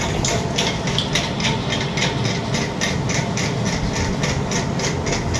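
Scissors snipping steadily through a Shih Tzu's long fur as it is trimmed, in a quick even rhythm of about four snips a second.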